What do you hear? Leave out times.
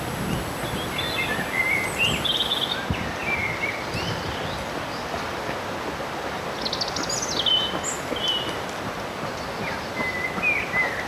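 Small woodland birds singing: scattered short chirps and trills over a steady outdoor hiss.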